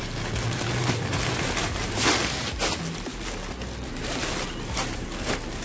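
Clothing and plastic packaging rustling as they are handled, with a few short, louder crinkles, the loudest about two seconds in.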